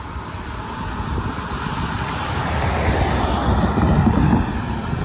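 A pickup truck drives past over the railroad crossing close by. It gets louder to a peak about three and a half seconds in, with wind rumbling on the microphone.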